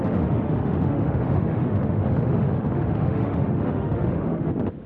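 Wind buffeting the microphone on a moving motorcycle, a loud, rough, steady rumble with the ride noise underneath; it drops away sharply for a moment near the end.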